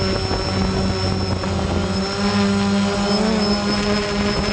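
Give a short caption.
Quadcopter drone's electric motors and propellers running with a steady multi-tone whine, heard from the camera mounted on the drone.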